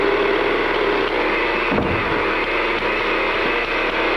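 Countertop blender motor running steadily, with a single thump about two seconds in.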